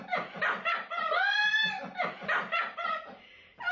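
People laughing: a high-pitched laugh in quick bursts with a few drawn-out notes, and a man laughing along.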